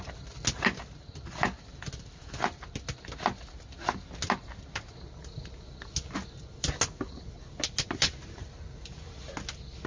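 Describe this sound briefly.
Knife chopping on a cutting board.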